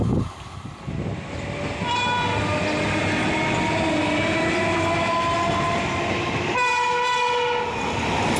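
Air horn of an Indian Railways WAP7 electric locomotive sounding as the express approaches at about 90 km/h: one long multi-tone blast about one and a half seconds in and a shorter second blast about six and a half seconds in. These are followed by the rush and rail clatter of the locomotive and coaches running through.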